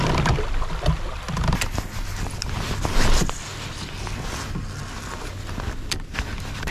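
Water lapping against a kayak hull, with scattered clicks and knocks from a baitcasting rod and reel being handled. The loudest knock comes about three seconds in.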